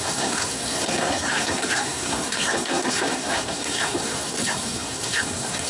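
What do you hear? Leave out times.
Onion and green chillies sizzling in oil in a wok while a metal spatula stirs and scrapes the pan with short clicks.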